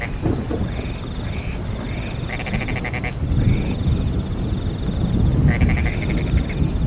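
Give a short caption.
Steady rain with frogs calling over it.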